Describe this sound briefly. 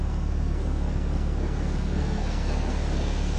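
Sherp amphibious ATV's diesel engine idling, heard from inside its cab: a loud, even low drone that holds steady without revving.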